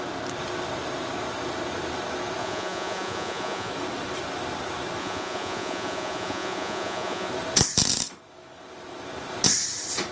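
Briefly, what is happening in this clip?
MIG welder tack-welding steel brackets onto a motorcycle subframe.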